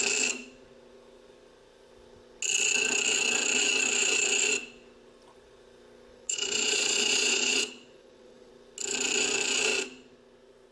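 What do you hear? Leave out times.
Bench grinder grinding a steel twist drill bit by hand.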